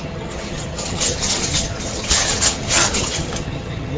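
Foil trading-card pack wrapper being crinkled and torn open, a run of crackles with two sharper snaps a little after halfway.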